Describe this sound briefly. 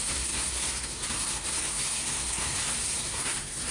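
A plastic bag worn over a hand rustling and crinkling, with irregular soft pats, as it presses a sticky sweet mixture flat in a metal tray, over a low steady hum.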